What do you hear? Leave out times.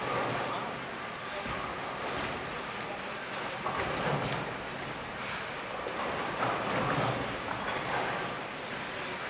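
Bowling-alley ambience: bowling balls rolling down the wooden lanes with a low rumble and pins being knocked down in sharp clattering crashes now and then, over constant background chatter of bowlers and spectators in a large hall.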